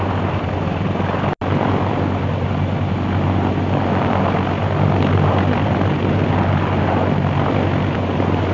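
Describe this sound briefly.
A CH-53E Super Stallion heavy-lift helicopter hovering low with an external sling load, its engines and rotor downwash making a steady loud rushing noise over a low steady drone.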